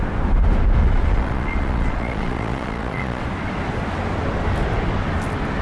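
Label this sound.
wind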